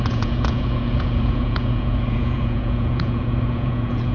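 Steady low hum inside a car's cabin, its engine running while parked, with a few light clicks.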